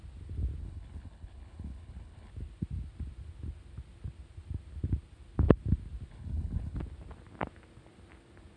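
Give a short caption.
Handling noise on a handheld recording device: irregular low thumps and rumbles with scattered sharp clicks.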